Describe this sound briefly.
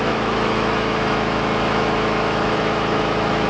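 Push lawn mower's small single-cylinder engine running steadily with no oil in its crankcase.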